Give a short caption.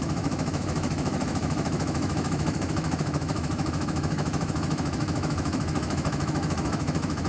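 A motorised railcart's small engine running steadily with a fast, even chugging as the cart rolls along the rails.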